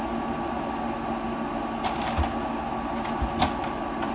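Handling noise at a workbench: a few light clicks and rustles of plastic RC parts and packaging, the sharpest click about three and a half seconds in, over a steady background hum.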